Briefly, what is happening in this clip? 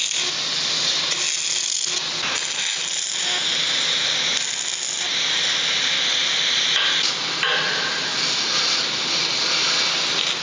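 Steel fabrication work on an excavator bucket: the crackle of MIG welding with knocks and scrapes of steel parts being handled and fitted.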